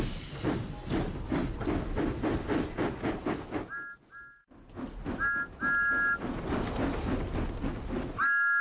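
Steam locomotive chuffing in a quick, even rhythm of about four beats a second, then short two-note whistle toots, two pairs a little apart, and a longer whistle blast near the end.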